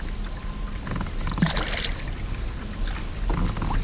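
Water splashing beside a kayak as a hooked fish is scooped into a landing net, with short splashes about one and a half seconds in and again near the end, over a steady low rumble.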